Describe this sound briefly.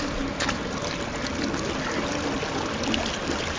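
Small waves lapping and washing over the stones of a shallow, rocky shoreline: a steady, low wash of water with a few faint clicks.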